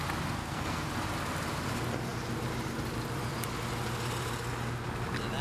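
Sports car engines running steadily at low revs in a slow-moving line of cars.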